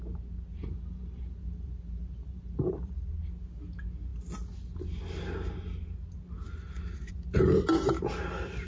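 A man drinking from a can of carbonated energy drink: faint swallows and breaths. About seven and a half seconds in comes a short, loud burst of mouth and breath noise with a sharp click, trailing off into a breathy exhale.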